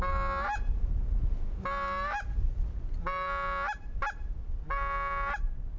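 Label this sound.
goose call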